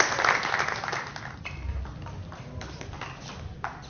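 Applause from a small crowd fading out over the first second or so, followed by a few sharp, ringing clicks of a celluloid table tennis ball on the table and bats, the loudest near the end.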